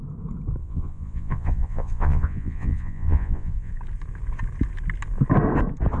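Water sloshing and splashing against the camera at the sea's surface, with a steady low rumble and many small knocks, and a heavier rush of noise near the end.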